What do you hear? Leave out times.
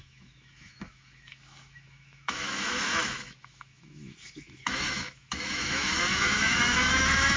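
Cordless drill boring holes through a radiator's aluminium mounting bracket, in several runs.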